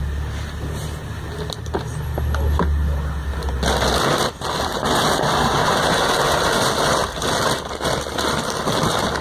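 Plastic wrapping crinkling and rustling as it is handled, starting about halfway through and running on, after a few light clicks and taps in a low hum.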